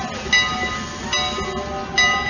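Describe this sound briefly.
Steam locomotive No. 89's bell ringing as the engine moves slowly past the platform.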